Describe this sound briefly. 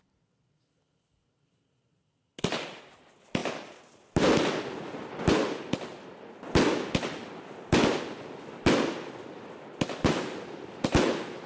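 Consumer firework battery (cake) firing.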